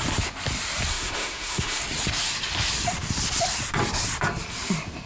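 Chalkboard eraser rubbing across a blackboard in faint, steady strokes as the board is wiped clean, with a couple of short knocks about three and a half seconds in.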